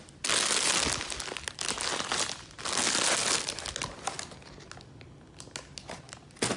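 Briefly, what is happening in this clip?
Plastic food packaging crinkling and rustling as grocery items are handled, in irregular bursts, with a few knocks as items are set down.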